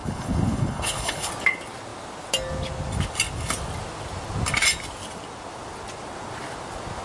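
Small metal shovel scraping across a Weber kettle grill's charcoal grate and shifting lit charcoal briquettes, which clink and rattle together in a few short bursts. The bursts end a little past halfway.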